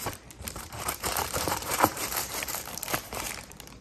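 Plastic bubble mailer crinkling and rustling as it is cut open with scissors and handled: a dense run of irregular crackles, with a sharper crack about two seconds in.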